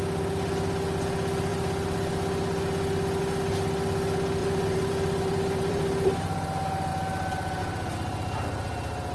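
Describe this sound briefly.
Samsung WD136 front-loading washer-dryer running mid-cycle: a steady machine hum and whine from its direct-drive motor and drum.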